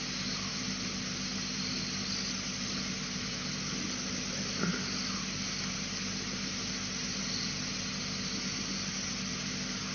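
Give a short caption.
Steady night ambience through a wildlife camera's microphone: constant hiss and a faint hum, with faint high chirps repeating throughout.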